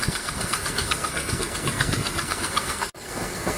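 Moving train, heard from on board: a steady rumble of wheels on rail with fast, regular clicking. The sound cuts out abruptly for a split second about three seconds in.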